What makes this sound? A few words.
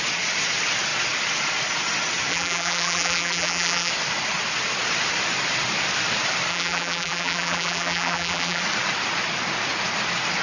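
model train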